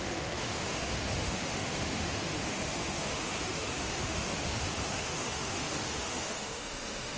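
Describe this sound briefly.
Steady rush of a waterfall pouring over rocks.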